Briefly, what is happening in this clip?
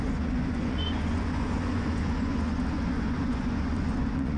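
Steady low rumble of wind and road noise on a bicycle-mounted camera's microphone while riding through city traffic, with cars around.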